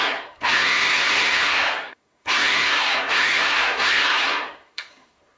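Countertop blender motor pulsed in bursts of one to two seconds, three times with a short blip near the end, chopping a chunk of bologna; the motor's pitch swings up and down as it bites into the meat.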